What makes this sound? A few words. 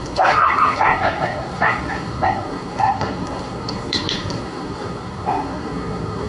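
dog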